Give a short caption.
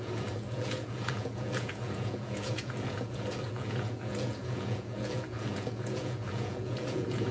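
1957 Blackstone 350 automatic washer in its wash agitation: the motor and transmission give a steady low hum, and soapy water sloshes and splashes around the clothes in the stainless tub.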